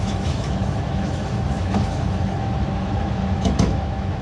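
Slotted metal spatula scraping and knocking against an aluminium cooking pot as cooked biryani rice is turned, with a pair of sharper clinks a little before the end, over a steady low mechanical hum.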